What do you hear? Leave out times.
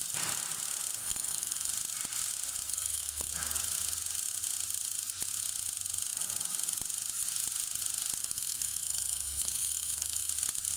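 MAG (gas metal arc) welding arc running steadily on a vertical-up root pass in steel plate.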